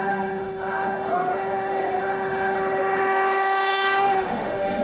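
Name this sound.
conch shell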